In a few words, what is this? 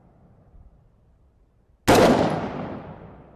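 rifle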